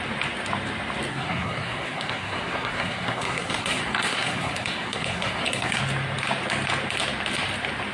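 Jackfruit rendang in thick coconut milk simmering in a wok, with scattered popping and crackling of bubbles that grows busier about three seconds in, over a steady low hum.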